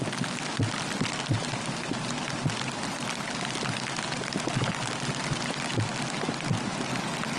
Auf dem Sand, Dresden, Germany - (437 ORTF) Drizzle rain on a windy Sunday afternoon
Recorder left in a slight drizzle, so there is plenty of peaks coming from recorder housing getting hit by raindrops.
Recorded with Sony PCM D-100.
Sachsen, Deutschland, 2 December 2018, 15:40